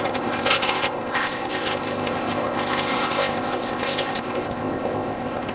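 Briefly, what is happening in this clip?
Clear plastic zip-top bag crinkling and rustling as hands rummage through the paper sticker sheets inside, irregular and continuous, over a steady low hum.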